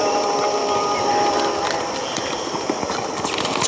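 Galloping horse's hooves pounding on dry dirt, faint at first and growing louder and sharper near the end as the horse comes close.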